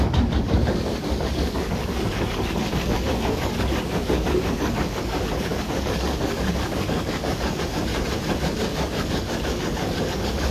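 Old wooden water-powered grain mill running: a fast, even wooden clatter of several knocks a second over a steady rushing noise from the water wheel and turning machinery.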